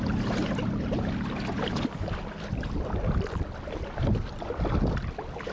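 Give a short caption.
Kayak paddle strokes.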